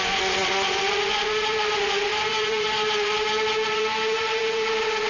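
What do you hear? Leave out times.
Strider Flex 250 quadcopter's brushless motors and propellers whining loudly in flight, picked up close by its onboard camera.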